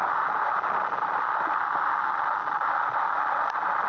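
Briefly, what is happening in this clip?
A steady, even hiss centred in the mid range, with a few faint ticks here and there.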